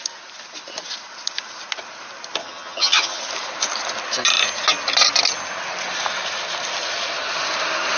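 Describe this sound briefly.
Metal hand tools, a ratchet and spanner, clicking and clinking against a rotary tiller's gearbox housing while the bolts of its stuck cover are worked.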